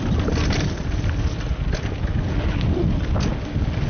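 Wind buffeting the microphone of a mountain bike's on-board camera during a fast descent, over the low rumble of knobby tyres on a dirt singletrack. A few short clicks and rattles from the bike over bumps.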